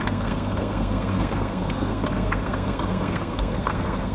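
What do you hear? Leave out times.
Creamy mushroom soup bubbling in a pot on the stove: a steady low hum with many small, scattered pops from the thick liquid.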